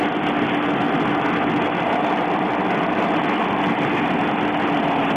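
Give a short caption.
Motorcycle at speed on a racetrack: a steady engine note under heavy wind rush.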